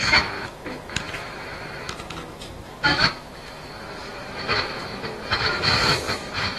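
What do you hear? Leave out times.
Small battery-less radio receiver, powered through a rectifier rather than batteries, playing faintly while not tuned to a station.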